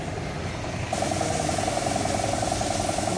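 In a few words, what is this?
motor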